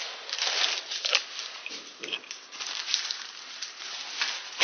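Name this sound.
plastic bag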